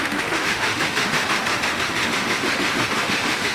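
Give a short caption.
Albach Diamant 2000 self-propelled wood chipper working under load: its 770 hp six-cylinder engine running hard while heavy logs are chipped and the chips blast out of the discharge spout. A steady, dense noise at an even level.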